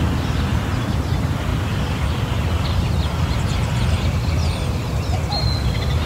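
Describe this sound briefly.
Outdoor ambience: small birds chirping and trilling over a steady low rumble.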